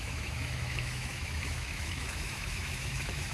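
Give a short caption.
Steady rushing and trickling of a small garden pond waterfall, with a low, uneven rumble underneath.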